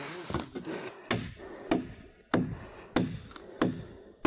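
A stake being driven into the ground with repeated blows: six evenly spaced strikes, about one every two-thirds of a second, starting about a second in.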